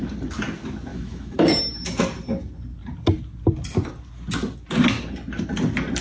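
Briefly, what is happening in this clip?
Steel hand tools, a putty knife and a slim rod, clicking, tapping and scraping against a 1970 Camaro Z28 Hurst shifter held in a vise while the reverse bias spring is pushed in and held captive. The clicks come at irregular intervals.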